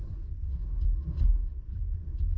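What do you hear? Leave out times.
Low, steady rumble of a car driving slowly, heard from inside the cabin, with a few faint ticks and clicks.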